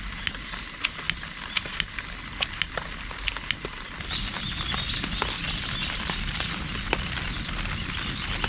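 A campfire being started in the rain: a run of sharp snaps and pops, then a steady hiss that sets in about halfway through.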